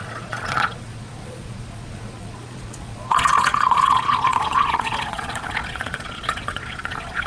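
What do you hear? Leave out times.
Brewed coffee poured from a glass server into two ceramic mugs, one after the other.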